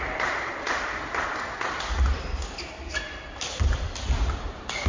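Table tennis ball in a rally, clicking sharply off the rackets and the table about twice a second. Low thuds come in among the clicks, the loudest near the end.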